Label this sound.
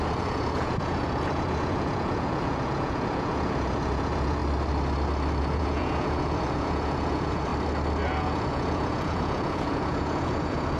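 diesel engine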